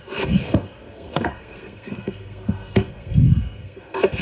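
Kitchen knife slicing raw potatoes into wedge-shaped strips: a handful of sharp, irregularly spaced knocks as the blade goes through and hits the board, with one duller thump about three and a half seconds in.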